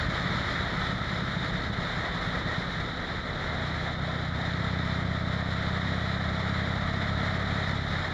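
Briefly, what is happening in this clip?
Harley-Davidson V-twin motorcycle engine running steadily at highway cruising speed, with its drone easing off and picking up a little now and then. Heavy wind rush over the microphone runs throughout.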